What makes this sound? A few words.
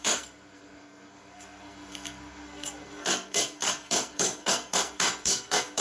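hammering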